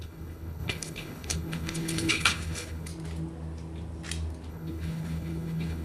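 Masato grit poured from a wooden spoon onto a pot's gravel top dressing: a patter of small stone clicks as the grains fall and settle, densest and loudest a little before the middle, then thinning out. A steady low hum runs underneath.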